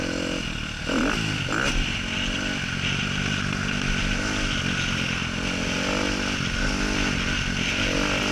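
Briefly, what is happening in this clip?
Motocross bike engine revving up and falling back again and again as it is ridden over a dirt track, heard close from the rider's helmet. Several short, louder bursts break in along the way.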